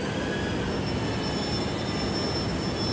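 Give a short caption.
A train running along the tracks: a steady rumble with a few thin, high squealing tones from the wheels on the rails.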